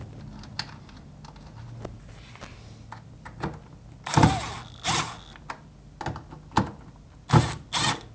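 Milwaukee Fuel cordless driver running in short bursts with a thin high whine, driving in the two mounting screws of a refrigerator water inlet valve: two quick runs about four and a half seconds in and two more about seven and a half seconds in. Before that, small clicks of parts being handled.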